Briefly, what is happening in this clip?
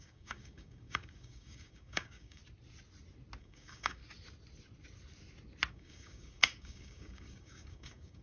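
Wooden puzzle box being worked open by hand.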